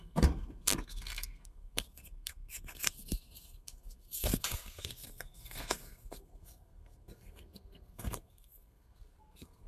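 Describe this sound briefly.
Handling noise.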